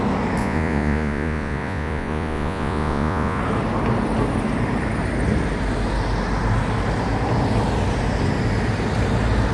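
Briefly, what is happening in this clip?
Road traffic going past.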